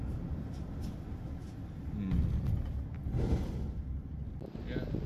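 Steady low road and engine rumble inside a moving vehicle's cabin, louder for a moment about two and a half to three and a half seconds in.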